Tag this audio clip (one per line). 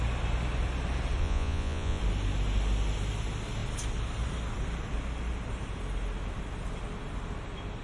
Binaural
Central
field-recording
Hong-Kong
traffic